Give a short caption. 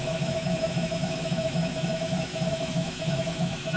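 The 800 W spindle of a CNC 3020 router runs a small four-flute end mill through 6061 aluminium round stock: a steady whine over a low cutting drone. Early on the cut eases off, with a few short rising chirps from the axis motors moving.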